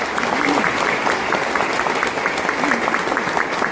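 An audience applauding in a room, a dense patter of many hands with one clapper close by standing out in a steady, quick rhythm.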